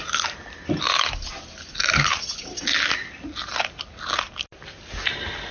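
Small kitchen knife slicing through a lime held in the hand: a series of short cutting strokes at uneven spacing.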